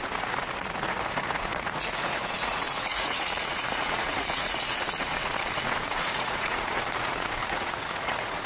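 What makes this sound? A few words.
rain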